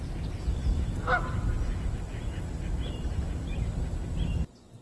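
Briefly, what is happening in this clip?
Canada geese honking a few times over a steady low rumble.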